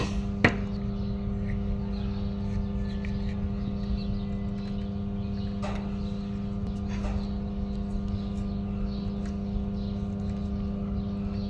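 A few sharp metallic clicks and taps as the parts of a welding electrode holder are handled and fitted together, the loudest about a second in, over a steady low hum.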